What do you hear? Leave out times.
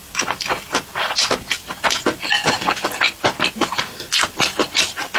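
Close-miked chewing of a pan-fried dumpling.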